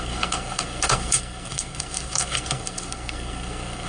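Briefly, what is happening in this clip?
Screwdriver backing screws out of a cordless phone base's circuit board and plastic housing: irregular sharp clicks and ticks of metal on screw heads and plastic, coming in small clusters.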